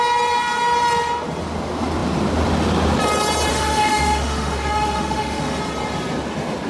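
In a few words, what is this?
train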